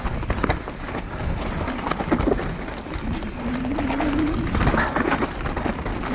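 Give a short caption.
Downhill mountain bike running down a dirt trail.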